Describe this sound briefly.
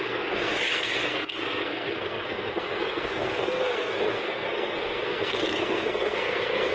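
Steady road and engine noise from riding through busy street traffic.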